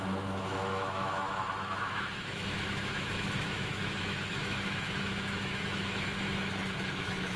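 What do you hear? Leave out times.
Pilatus PC-6 Porter's engine and propeller heard from inside the cabin during the landing roll.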